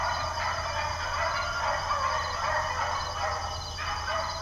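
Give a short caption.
A pack of beagles baying on a rabbit's trail, several overlapping voices giving tongue together, faint and carrying through the woods; the steady chorus means the hounds are on the scent and running the rabbit.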